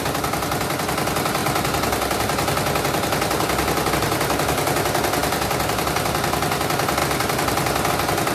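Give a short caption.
CNY E900 computerized embroidery machine stitching steadily, a fast even needle rattle as the hoop carries the fabric under the needle, running normally on its test after a mainboard replacement.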